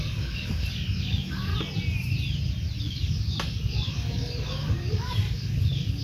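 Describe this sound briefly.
Birds chirping rapidly and without pause, with a few lower clucking calls and a steady low rumble underneath.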